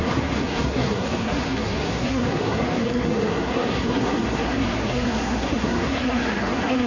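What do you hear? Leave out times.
Loaded autorack freight cars of a CSX train rolling past at close range: a loud, steady rumble and clatter of steel wheels on the rails, with a pitched hum that fades out and back in.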